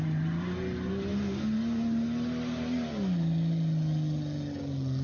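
An off-road 4x4's engine revving hard under load. Its pitch climbs over the first second or so, holds, drops sharply about three seconds in, then climbs again near the end as the throttle is worked.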